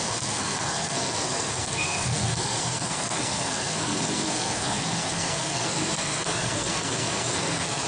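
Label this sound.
deep frying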